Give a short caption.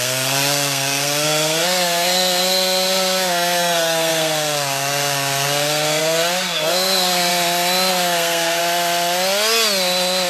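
Husqvarna 357XP two-stroke chainsaw running at high revs while cutting into the base of a standing tree trunk.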